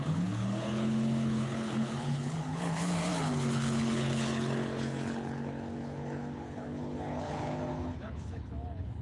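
Drag car's engine at full throttle down the strip: its note climbs at the launch, holds, rises and then drops once about three seconds in, and runs on until it fades out about a second and a half before the end. Voices are heard as it fades.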